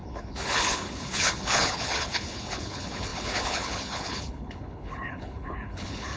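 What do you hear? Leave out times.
Garden hose spray nozzle hissing in spurts that start and stop abruptly several times, water rinsing the muddy paws and legs of an Alaskan Malamute puppy.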